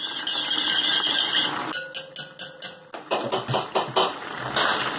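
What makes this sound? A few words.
spoon stirring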